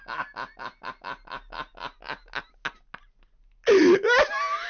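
A man laughing helplessly: a rapid run of breathy giggles, about six a second, that fades away over three seconds, then a loud burst of laughter near the end.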